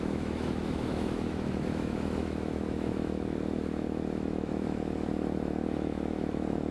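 Hawk 250 motorcycle's single-cylinder four-stroke engine running at a steady, unchanging pitch while cruising, with a steady rushing noise around it.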